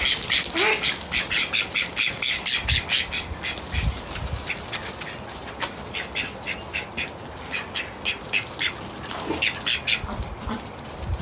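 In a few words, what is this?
duck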